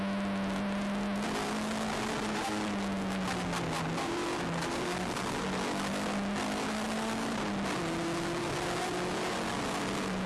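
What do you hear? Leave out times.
Opel Kadett C GTE Group 2 rally car's four-cylinder engine heard from inside the cabin, running hard at high revs.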